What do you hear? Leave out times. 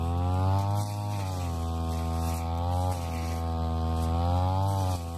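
Ryu backpack brush cutter engine running at cutting speed.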